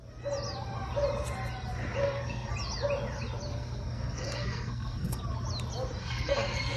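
Outdoor birdsong: several small birds chirping with quick falling notes, over a short low note that repeats regularly and a steady low hum.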